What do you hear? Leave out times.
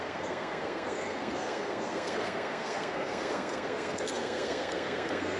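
Steady rush of river water flowing.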